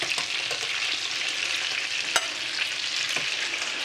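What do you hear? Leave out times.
Frikadellen (German meat patties) frying in oil in a pan, a steady sizzle. Four sharp clicks stand out over it.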